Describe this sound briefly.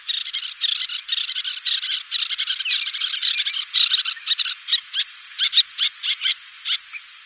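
Little terns calling.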